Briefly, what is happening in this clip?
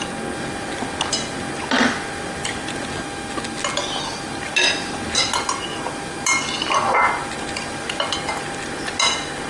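Spoons clinking and scraping against ceramic plates while eating.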